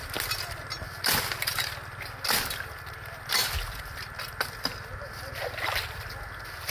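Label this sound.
digging tool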